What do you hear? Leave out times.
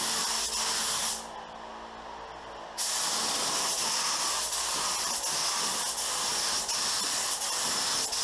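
Pro-Tek 4000 HVLP spray gun hissing as it sprays clear coat at about 28 PSI, in long passes with several short breaks where the trigger is let off.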